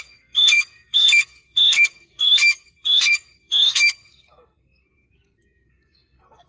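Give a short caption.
Female grey francolin calling.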